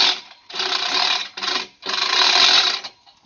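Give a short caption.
Hand-cranked winch on an ATV logging arch being cranked to hoist a log, its ratchet clicking rapidly as the handle turns.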